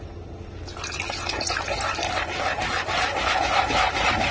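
Wire whisk beating gram flour and curd into a slurry in a plastic bowl: a fast run of rhythmic whisking strokes that starts about a second in and grows gradually louder.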